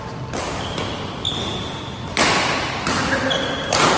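Badminton rackets striking a shuttlecock during a rally, sharp smacks that ring in the hall; the two loudest hits come about a second and a half apart, near the middle and near the end.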